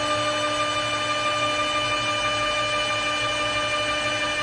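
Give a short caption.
Single-spindle CNC wood lathe's milling spindle running with a steady high whine as it cuts a wooden billiard cue blank, with the hiss of wood being milled underneath.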